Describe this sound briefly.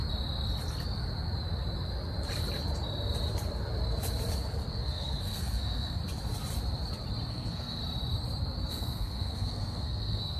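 Crickets trilling in a steady high-pitched chorus over a low background rumble, with a few faint clicks.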